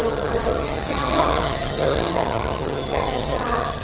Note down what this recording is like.
At the station platform, Station information broadcast, Station is very busy time